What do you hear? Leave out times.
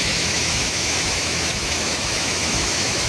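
Steady rushing and splashing water from a shallow creek where a dog is wading.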